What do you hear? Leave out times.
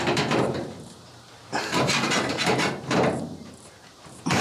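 Sheet-metal knocks and clanks from a clothes dryer's steel cabinet as its dented edge is bent back into shape with a hand tool.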